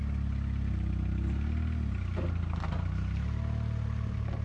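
A vehicle engine running steadily at low revs.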